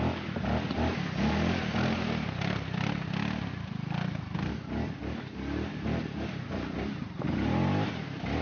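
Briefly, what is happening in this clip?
Segway Snarler 570 ATV engine revving up and down as the quad crawls over rocks and mud, its pitch rising and falling with the throttle, with some clatter and scraping from the rocks under the tyres.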